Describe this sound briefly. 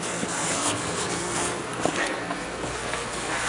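Paper towel rubbing over a car's plastic headlight lens in a steady wiping sound, cleaning off the grime with glass cleaner.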